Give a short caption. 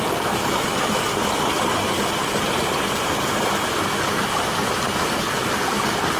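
Steady, unbroken rush of water, even in level, with no single splashes or knocks standing out.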